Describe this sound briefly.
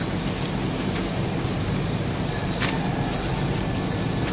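Open cooking fire burning under a wok of heating water.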